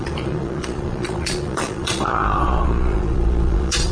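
A few sharp clicks and handling noises from a hot sauce bottle and a tasting spoon, with a short hiss a little past halfway, over a low room hum.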